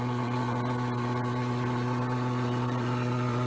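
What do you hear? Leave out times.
Backpack thermal fogger's pulse-jet engine running at a steady pitch, an even buzzing drone.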